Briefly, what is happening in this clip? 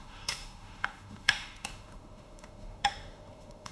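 Yellow plastic spatula stirring a thick, moist mixture in a glass mixing bowl, knocking and scraping against the glass in irregular clicks and taps.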